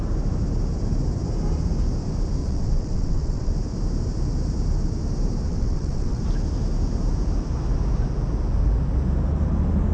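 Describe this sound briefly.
Car driving in city traffic: a steady low rumble of engine and road noise.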